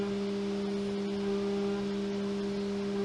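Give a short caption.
Haas CNC mill spindle running with a steady hum as an end mill contours a hardened steel knife blade under spraying coolant.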